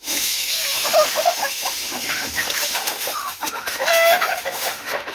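Chickens clucking, starting abruptly a moment in, with short calls over a busy noisy background and one longer, louder rising call about three and a half seconds in.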